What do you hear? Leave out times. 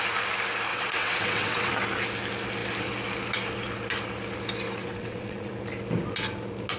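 Water sizzling as it hits hot oil and masala in a kadai of frying potatoes, added so the potatoes can cook.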